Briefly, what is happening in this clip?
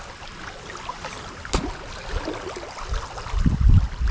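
Steady rush of a fast river current.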